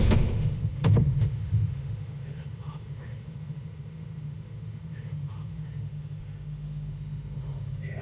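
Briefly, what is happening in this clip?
Volvo EC220 DL excavator's diesel engine running under load.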